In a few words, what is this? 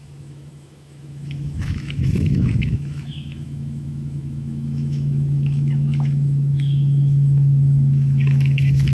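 frog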